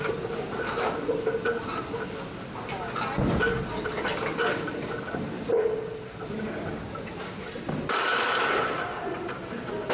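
Loaded barbell knocking and clanking during a heavy bench press set, with several sharp knocks about a second apart. Near the end of the set comes a louder noisy burst of about a second.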